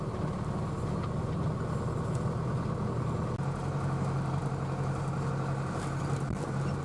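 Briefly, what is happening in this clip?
International Harvester tractor engine running steadily under way, heard from inside the cab.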